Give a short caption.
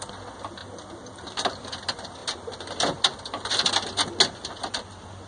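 Agouti rabbits eating strawberries on a wire-mesh hutch floor, giving scattered sharp clicks and crunches.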